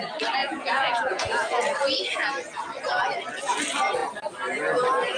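Many students talking at once in small groups, a steady babble of overlapping conversation in a large room. Two sharp clicks stand out in the first two seconds.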